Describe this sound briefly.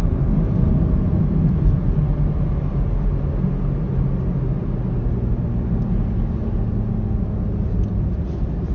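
2016 Camaro RS engine and NPP dual-mode performance exhaust heard from inside the cabin while driving. The engine note climbs and falls several times as it accelerates through the gears, with a steady low drone between.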